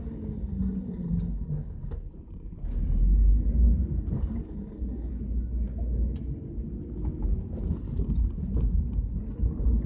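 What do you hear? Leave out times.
1977 Chevrolet Camaro driving, heard from inside the cabin at the back seat.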